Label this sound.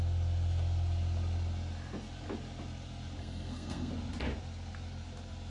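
hum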